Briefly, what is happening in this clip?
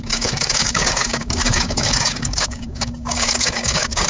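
Grocery packages being handled and set on pantry shelves: irregular rustling, light knocks and clicks, over a steady low hum.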